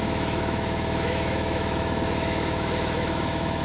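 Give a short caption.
Ingersoll Rand 90-degree air die grinder working against metal.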